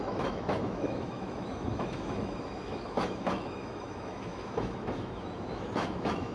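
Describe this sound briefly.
Running noise of an Oigawa Railway Ikawa Line passenger train climbing the Abt rack section, heard from an open window of the car: a steady rumble of wheels on rail with irregular sharp clicks and a faint wheel squeal on the curve.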